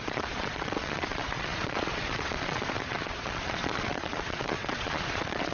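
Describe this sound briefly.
Steady rain falling on forest leaves and a wet walkway, a dense patter of drops throughout.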